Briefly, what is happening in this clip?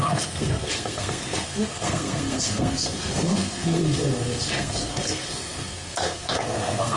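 Steel blade in a honing guide being rubbed back and forth on a sharpening stone in quick strokes.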